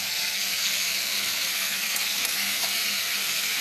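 Snails and spices frying in a kadhai on a gas stove: a steady sizzling hiss.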